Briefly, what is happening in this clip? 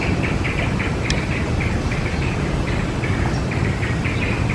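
Outdoor ambience: a steady low rumble under a fast, continuous high chirping.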